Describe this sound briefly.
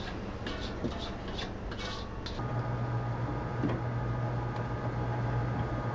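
Large commercial stand mixer with its beater churning a cream mixture in a steel bowl.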